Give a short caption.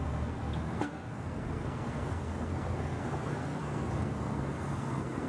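Road traffic passing: diesel buses, trucks and cars driving by, with steady engine and tyre noise.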